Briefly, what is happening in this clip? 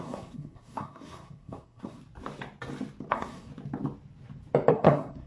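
Hands tossing and rubbing oiled carrot chunks and small potatoes in a metal baking tray: irregular soft knocks and rubbing as the vegetables roll and bump against the tin.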